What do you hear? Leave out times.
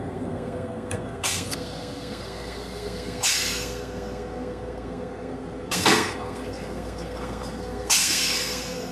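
Steady hum of a Metro-North M7 railcar running, heard inside its small restroom.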